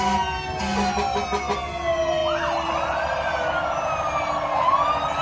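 Several fire engine sirens sounding together, their wails overlapping and sliding down in pitch; about two and a half seconds in, a fast warbling siren joins.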